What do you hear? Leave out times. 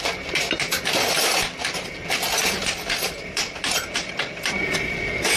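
Hammer tapping on the main bearing caps around the crankshaft of a diesel truck engine block.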